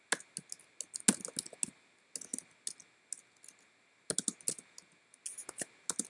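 Typing on a computer keyboard: irregular key clicks, with a short pause about halfway through and then a quicker run of keystrokes.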